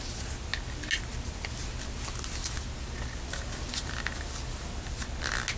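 A few sharp clicks and light ticks from an empty plastic travel hand sanitizer bottle and its holder being handled, one loud click about half a second in and another near the end, over a faint steady hum.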